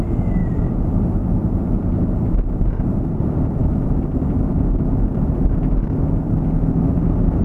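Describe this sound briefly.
Steady road and engine noise of a vehicle being driven, a constant low rumble with a faint engine hum beneath it.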